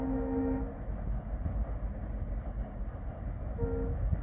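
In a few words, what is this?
train horn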